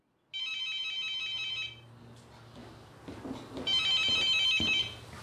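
A telephone ringing twice, each ring a fast trilling burst of about a second and a quarter, followed by a couple of sharp clicks near the end as the receiver is picked up.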